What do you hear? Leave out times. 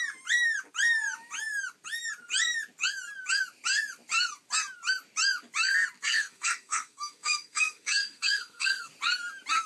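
Nova Scotia Duck Tolling Retriever puppies, about three and a half weeks old, crying and yelping in high-pitched voices.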